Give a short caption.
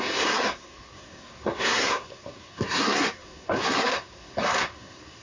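Long-handled scraper blade scraping donkey manure across a concrete stall floor. It makes about eight short, rasping strokes at an uneven pace, most of them opening with a sharp knock.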